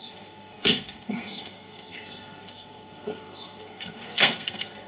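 Small screwdriver prying at the plate on an aluminium air-compressor cylinder head. There are two sharp metallic clicks about three and a half seconds apart, with faint scraping and ticking between them.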